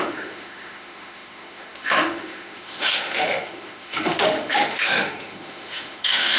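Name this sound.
hand tools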